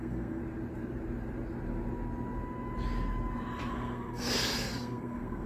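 A person blows out a short, loud puff of breath through pursed lips about four seconds in, over a steady low drone.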